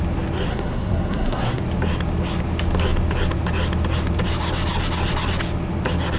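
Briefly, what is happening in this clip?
Stylus scratching on a drawing tablet in runs of short sketching strokes.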